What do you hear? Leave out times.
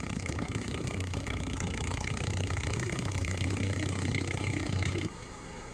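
Vehicle engines running at a steady idle, cutting abruptly from one engine sound to another several times.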